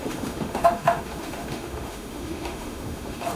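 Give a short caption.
Irregular light clicks and clinks of a screwdriver working a screw out of the clear plastic collar of a B9 robot, metal tapping on plastic.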